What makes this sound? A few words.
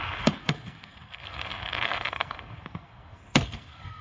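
fireworks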